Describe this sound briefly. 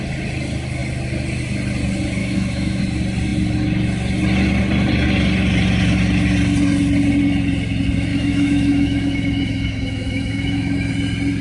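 Motor winch engine revving up to pull a glider into a winch launch.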